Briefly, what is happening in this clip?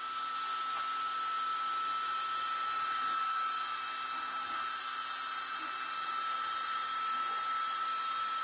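Electric heat gun running steadily: its fan blows with an even rush and a constant high whine, used to soften old paint for scraping off with a putty knife.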